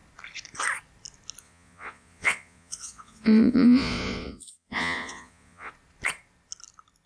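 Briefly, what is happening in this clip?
A woman making close-microphone kissing sounds: wet lip smacks and tongue sounds, with a few sharp smacks and short breathy hums between them.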